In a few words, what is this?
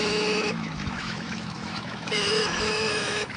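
fish shocker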